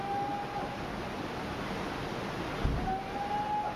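Tsunami floodwater rushing and churning in a steady loud roar. A thin high tone sounds twice, each held about a second, and a dull thump comes about three seconds in.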